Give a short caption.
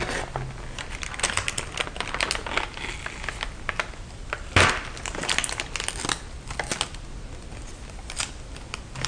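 Clear plastic blister packaging and a thin plastic bag crinkling and crackling as they are handled, with a few sharp plastic snaps scattered through.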